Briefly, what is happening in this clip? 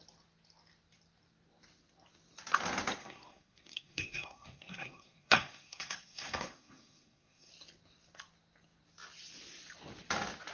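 Close-up eating sounds.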